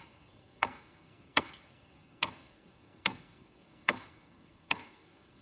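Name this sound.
chopping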